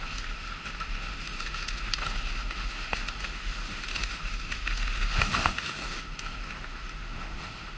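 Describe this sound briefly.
Wheelchair rolling along a paved sidewalk, its frame rattling and clicking over the surface under a steady high hum.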